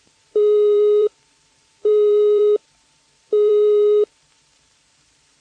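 Early GPO automatic-exchange engaged tone played from a restored 1928 78 rpm record: a high-pitched note interrupted at regular intervals, sounding three times, each about three-quarters of a second on and three-quarters off. It signals that the number dialled, or some of the exchange machinery on the way to it, is engaged.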